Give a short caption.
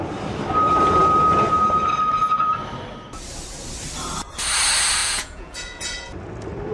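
Electric tram sounds: a burst of air hiss and a quick run of clicks, a motor whine rising as it pulls away.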